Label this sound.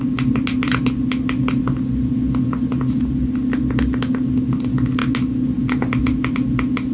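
diamond painting pen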